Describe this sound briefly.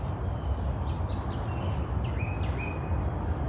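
Outdoor ambience: small birds chirping now and then, with a few short whistled notes over a steady low rumble.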